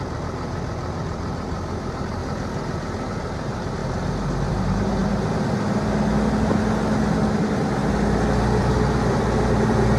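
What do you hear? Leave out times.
New Holland T7.170 tractor's six-cylinder diesel engine idling steadily.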